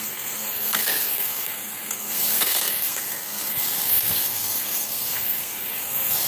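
Chapin hose-end sprayer spraying water mixed with liquid organic fertilizer onto a lawn: a steady hiss with a few sharp clicks, stopping abruptly at the end.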